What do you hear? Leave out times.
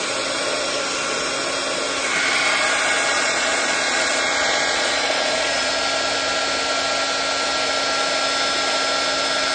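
Handheld electric heat gun running steadily, a fan-driven blow with a steady hum, aimed over freshly poured epoxy resin in a coaster mold to pop the surface bubbles.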